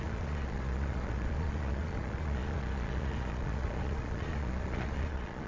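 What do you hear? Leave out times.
Ford 555E backhoe loader's diesel engine running steadily while the machine is driven and turned.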